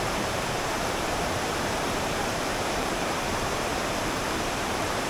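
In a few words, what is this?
stream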